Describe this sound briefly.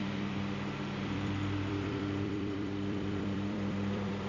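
Exmark Turf Tracer walk-behind mower's Kohler EFI engine running steadily at a constant speed while mowing grass.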